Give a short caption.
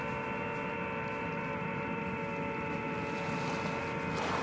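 DJI FPV drone's motors and propellers whining at a steady pitch over a rushing noise.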